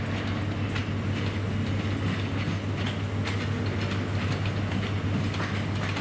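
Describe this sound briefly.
LNER Azuma train (Hitachi Class 800/801) rolling through station pointwork: wheels clicking steadily over rail joints and crossings, with a constant low hum underneath.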